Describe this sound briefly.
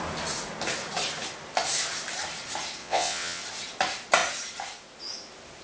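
Spoon stirring and beating flour batter in a stainless steel bowl: quick scraping strokes and clinks of metal on metal.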